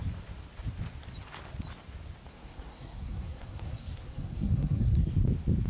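Wind buffeting the microphone, with rustling and swishing as a butterfly net is swept through low flowering brush. The wind grows louder near the end.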